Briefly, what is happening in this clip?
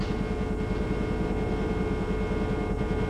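Steady mechanical hum of workshop background noise: a fast low pulsing under a steady tone.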